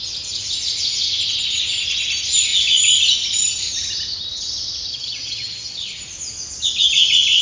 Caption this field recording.
Redwings and other birds on a small bog island with mixed forest.